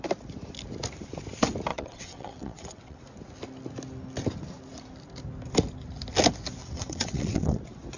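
A cardboard shipping box being handled and opened by hand: scattered knocks, scrapes and rustles of cardboard flaps, the loudest a sharp knock a little past the middle.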